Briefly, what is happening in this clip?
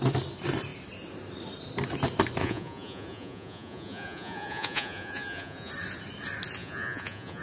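Stiff stick broom sweeping dry leaves and grit across concrete, in irregular bursts of short scratchy strokes.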